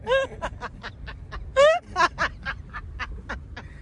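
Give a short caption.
A person's voice in short, rapid bursts over the low rumble of a car driving, heard from inside the cabin.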